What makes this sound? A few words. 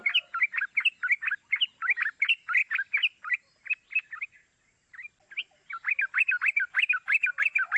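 bulbul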